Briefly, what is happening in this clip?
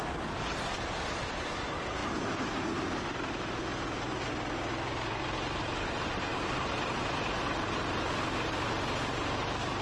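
Engine of a Sodikart rental kart running at racing speed, heard from onboard over a steady rush of air noise, its note shifting as the kart slows and accelerates through the corners.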